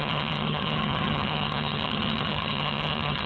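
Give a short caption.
Vespa scooter engine running steadily under load on a mountain climb.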